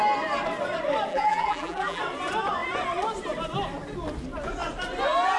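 A group of voices shouting and calling over one another in a scuffle, with long drawn-out cries at the start and again near the end.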